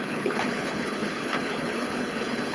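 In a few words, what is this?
fork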